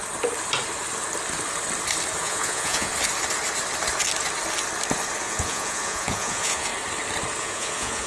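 Meat sizzling inside a closed George Foreman electric contact grill: a steady hiss with scattered sharp crackles and pops.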